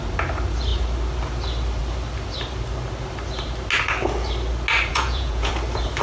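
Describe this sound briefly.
Sharp clicks and knocks of a small screwdriver working at a screw inside a PVC prop-rifle barrel.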